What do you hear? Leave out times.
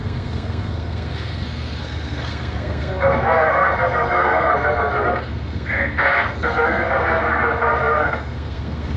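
Steady low drone of a tuna purse seiner's engine, mixed with wind and sea noise.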